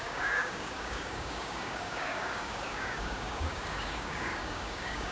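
Birds calling in short calls every second or so over a low steady rumble from a distant approaching electric-hauled passenger train.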